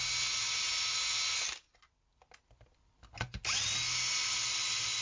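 Cordless power drill boring into the corner of a plastic streaming-box case, forcing it open where a security screw can't be undone. The drill runs twice for about two seconds each, winding up in pitch at each start, with a short pause and a few knocks between.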